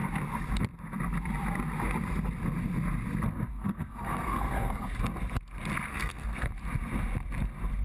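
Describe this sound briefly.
The tidal bore's whitewater rushes and churns without a break, heard loud and close from a GoPro beside the breaking wave face. A heavy low rumble of wind buffets the microphone.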